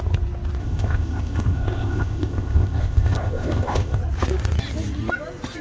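Footsteps climbing steep stone steps, with a heavy low rumble of movement on the handheld microphone that stops suddenly about four and a half seconds in.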